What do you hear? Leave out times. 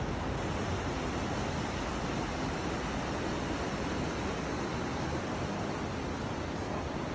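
Rapids of a rocky river rushing over and between boulders: a steady, even rush of whitewater.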